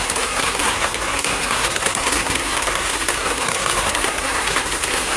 Rain Loop 3
Loopable rain
Olympus LS-12, internal capsules
field-recording, loop, loopable, nature, rain, rainfall, shower, sprinkle, weather